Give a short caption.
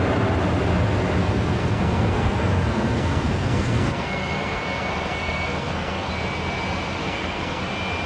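Jet airliner engines running: a broad rumble with a thin turbine whine that slowly rises in pitch.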